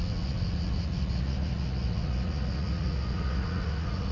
Electric locomotive and and electric passenger train. Recorded with Lom Usi Pro.